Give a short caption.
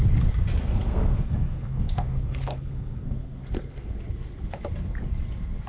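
Wind buffeting the microphone on a small skiff, with water lapping against the hull and scattered light knocks.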